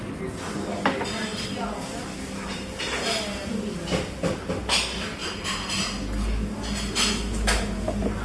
Soundscapes > Urban
Morning in an italian Café, Bologna (Bar Zanarini)